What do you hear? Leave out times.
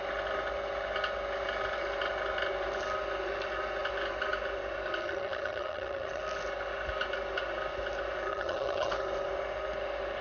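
Electric wire-stripping machine running with a steady motor whine as insulated copper wire is fed through it, with a few short, sharp ticks scattered throughout.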